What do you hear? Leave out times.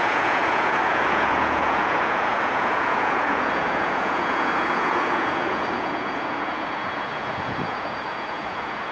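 Steady road and rail traffic noise at a street bus and tram stop, with a bus standing at the stop.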